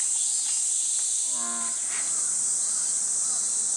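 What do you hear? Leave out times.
Steady, high-pitched chorus of summer insects.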